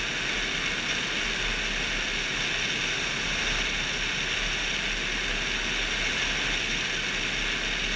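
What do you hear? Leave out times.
Steady in-flight noise from a camera mounted on a motorglider's wing: an even rush of air with a constant drone, unchanging throughout.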